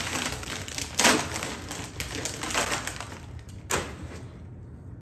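Christmas wrapping paper being torn and crumpled off a gift by hand, with one louder rip about a second in. A single sharp knock comes just before four seconds, and then the rustling dies down.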